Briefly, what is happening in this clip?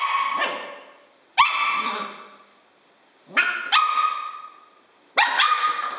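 Puppy barking in short high yaps, about ten barks with gaps between them.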